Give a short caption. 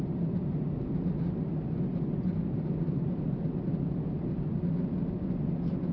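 Steady cabin noise of a Boeing 747-8 airliner in flight: a constant low hum from the engines with the rush of air along the fuselage, unchanging throughout, with a few faint ticks.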